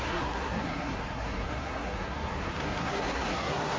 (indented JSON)
{
  "title": "淡水觀海長提, Tamsui District, Taiwan - On the banks of the river",
  "date": "2017-01-05 16:26:00",
  "description": "On the banks of the river\nZoom H2n MS+XY",
  "latitude": "25.18",
  "longitude": "121.42",
  "altitude": "2",
  "timezone": "GMT+1"
}